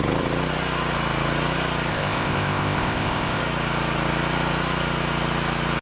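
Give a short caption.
Honda GCV160 single-cylinder four-stroke engine, fitted with a $20 aftermarket carburetor, pull-started on choke.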